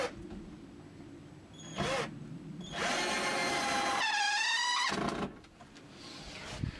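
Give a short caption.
Cordless drill-driver driving self-tapping screws into wooden railing timber: two short blips of the motor.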